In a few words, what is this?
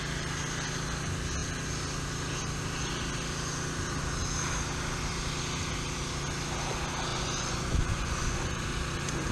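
boat motor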